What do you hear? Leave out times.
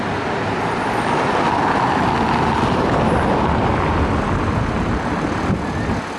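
Road traffic on a cobblestone street, a steady rumble of tyres on the stones.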